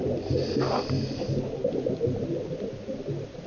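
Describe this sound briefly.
Underwater sound heard through a camera housing.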